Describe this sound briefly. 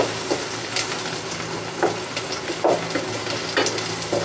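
Ginger and onion sizzling in hot oil in an aluminium pot, with a wooden spatula stirring them and knocking against the pot frequently and irregularly.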